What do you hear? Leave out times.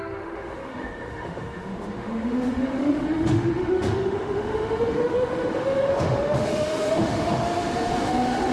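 Hankyu 3300 series electric train departing.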